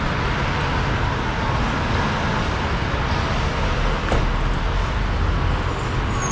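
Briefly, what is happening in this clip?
Street ambience: a steady low rumble of city traffic.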